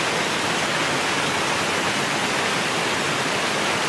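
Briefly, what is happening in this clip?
Small waterfall rushing steadily: a narrow stream of water falling down a rock face and splashing onto the rocks below.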